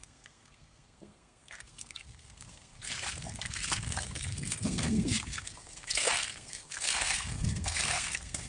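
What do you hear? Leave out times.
Muddy water sloshing and splashing as it is scooped up and poured out with a steel bowl and stirred by hands digging in shallow mud. The splashing comes in two spells.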